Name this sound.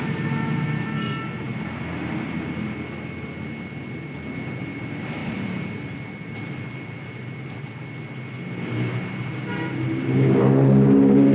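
motor vehicle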